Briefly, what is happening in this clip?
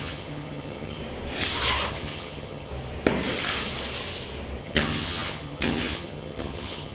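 Floor squeegee pushed in strokes over a wet tiled floor: each stroke starts with a knock as the head is set down.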